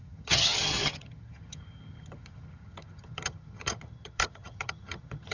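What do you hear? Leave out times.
Cordless drill/driver running in three short bursts.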